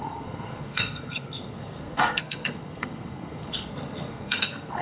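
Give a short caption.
Metal spoon clinking against a ceramic bowl while scooping food.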